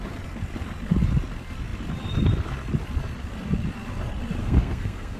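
Wind rumbling in uneven gusts across the microphone, with the rattle of a mountain bike descending a rough downhill trail.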